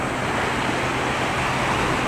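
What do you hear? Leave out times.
Waves washing against the shore.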